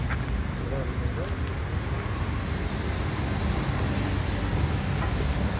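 Hands raking and rubbing a dry heap of soil, husk and wood ash together, giving a soft rustling scrape over a steady low rumble.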